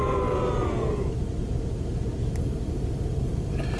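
A sustained chord of several steady tones fades out about a second in, followed by a steady low rumble.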